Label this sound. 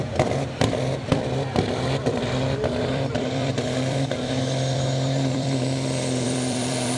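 tractor engine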